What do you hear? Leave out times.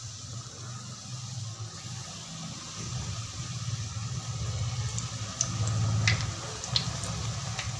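Potato samosas deep-frying in hot oil in a kadai: a steady sizzle.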